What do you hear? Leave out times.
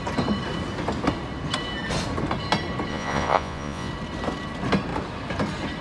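Steam-hauled train rolling slowly past: a low rumble with scattered clanks and knocks from the wheels and cars.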